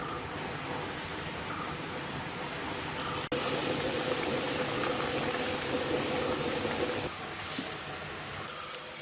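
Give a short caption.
Steady rushing noise with a faint constant hum from a stove burner heating a large aluminium pot of fish curry gravy.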